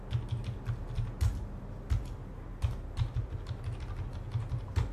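Computer keyboard being typed on: a quick, irregular run of keystrokes entering numbers into form fields, with a few heavier key presses.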